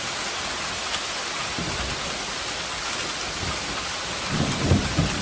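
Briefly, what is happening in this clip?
Steady heavy rain.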